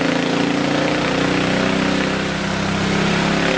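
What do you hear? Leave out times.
Husqvarna 701 Supermoto's single-cylinder engine, breathing through a Wings exhaust can, on a chassis dyno run.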